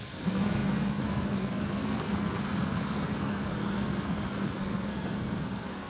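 Demolition excavator's diesel engine running steadily, a low hum over a broad rushing noise, with one short sharp click near the end.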